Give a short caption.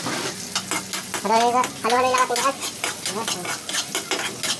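Onions sizzling in hot oil in a wok as a metal spoon stirs them, scraping and clicking against the pan many times.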